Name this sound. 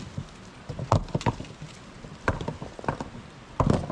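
rocks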